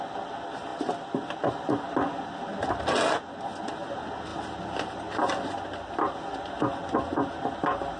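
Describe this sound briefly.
A tarot deck being shuffled by hand: a run of soft card slides and sharp snaps.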